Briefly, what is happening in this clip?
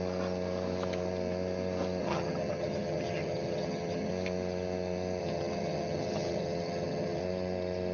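Steady electrical hum made of several unchanging tones, with a few brief soft swishes.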